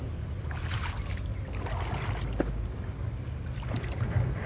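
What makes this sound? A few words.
water splashing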